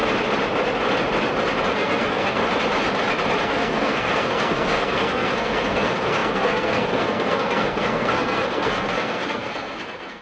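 Freight cars rolling across a high railway bridge: a steady noise of wheels on rail that fades out near the end.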